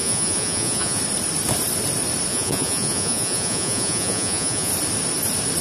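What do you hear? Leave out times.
Steady high-pitched chorus of insects in the surrounding woods, two unbroken shrill tones. A few light handling clicks sound over it as a fish and bag are handled on the ground.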